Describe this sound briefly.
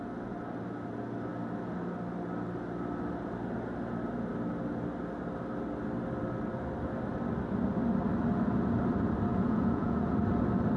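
LaserWash touchless car wash machine running, heard from inside the car: a steady motor hum with held tones under a rushing noise.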